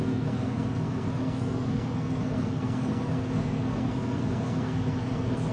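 A steady low machine hum with a buzzy edge, holding the same pitch and level throughout.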